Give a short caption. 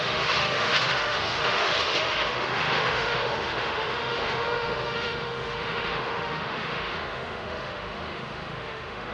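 Twin-turbine police helicopter running in flight, a steady turbine whine and rotor sound as it climbs away after takeoff.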